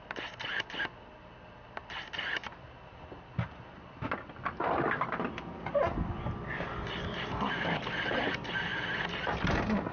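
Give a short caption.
Handling noise of a hand-held camera being carried about: scattered knocks, clicks and rustles.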